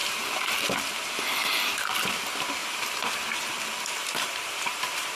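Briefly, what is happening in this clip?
Hands turning over damp mixed salad leaves in a clear plastic salad tray: soft rustling and crinkling in short, irregular bursts, with scattered light taps and clicks of the plastic.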